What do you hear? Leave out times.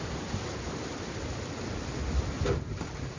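Loud, dense rush of torrential muddy floodwater surging down a street.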